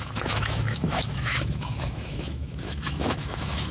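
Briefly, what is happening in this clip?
Close-up eating sounds: crispy chicken nuggets crunched and chewed in small crackly bites, over a steady low hum.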